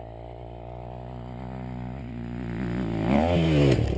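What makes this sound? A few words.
dirt bike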